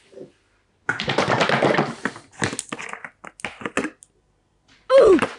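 A quick run of clicks and taps from something hard being handled, then a few scattered clicks. About four and a half seconds in comes a short, loud sound that falls in pitch.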